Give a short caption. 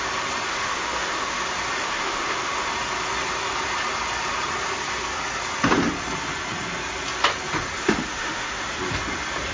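Steady hiss of water running through a hose into a van's water tank.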